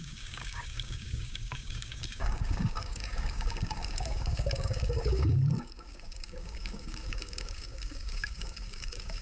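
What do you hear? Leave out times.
Underwater sound on a coral reef: a steady, muffled water rumble and hiss, scattered with sharp clicks.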